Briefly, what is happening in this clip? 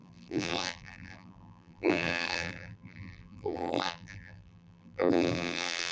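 A man breathing forcefully through a set of barbell biceps curls.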